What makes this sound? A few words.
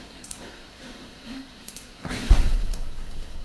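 computer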